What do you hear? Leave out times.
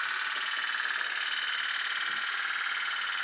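Candle-powered tin pop-pop steam boat, its boiler diaphragm buzzing steadily at a fast even rate.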